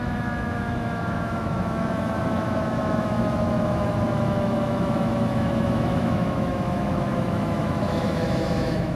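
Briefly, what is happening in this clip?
Fire engine approaching and driving slowly past, its siren winding down with a slowly falling pitch.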